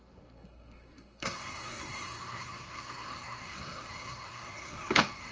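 KitchenAid Artisan stand mixer switched on about a second in. Its motor runs steadily at the lowest (stir) speed, turning a dough hook through bread dough in the steel bowl. A single sharp knock comes just before the end and is the loudest sound.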